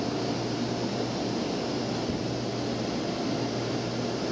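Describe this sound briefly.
Steady machine noise: a loud, even rushing hiss over a low hum, with a faint thin whine running through it.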